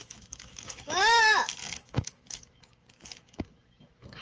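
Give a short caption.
Cosmetic boxes and plastic-wrapped packaging rustling and knocking as they are handled in a cardboard shipping box.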